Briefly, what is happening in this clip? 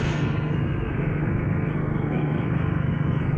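Motorcycle engine running at a steady cruising speed, a low hum held at one pitch, under wind and road noise.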